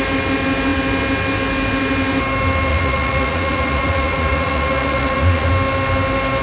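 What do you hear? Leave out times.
Mori Seiki CL-200B CNC lathe running with a steady hum and several steady tones, its spindle turning for a runout check.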